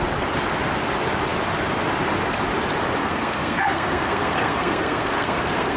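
Insects chirping in a steady, evenly pulsing high trill over a soft outdoor hiss, with one brief high cry about three and a half seconds in.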